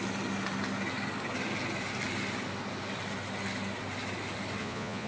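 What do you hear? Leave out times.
Small yellow plastic DC gear motors of a two-wheeled line-following robot whirring steadily, their pitch wavering slightly, with a few sharp clicks.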